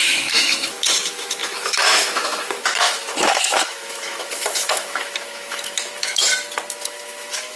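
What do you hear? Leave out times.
Irregular sharp metallic clinks and knocks of hand tools against steel suspension parts, with a faint slow tune of held notes behind.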